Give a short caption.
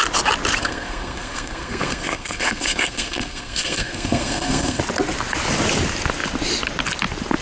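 Scissors snipping and a foil MRE food pouch crinkling as it is cut open and handled: a scatter of small clicks and rustles.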